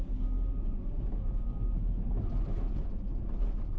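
An engine running steadily with a deep, continuous rumble.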